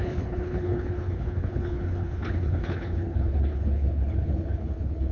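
A steady low rumble with a distant engine hum. About two and a half seconds in there are two brief gull calls.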